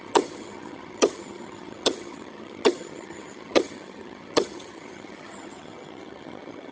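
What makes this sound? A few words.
knife chopping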